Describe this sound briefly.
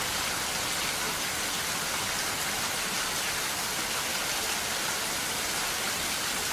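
Heavy rain falling steadily and splashing on a wet surface.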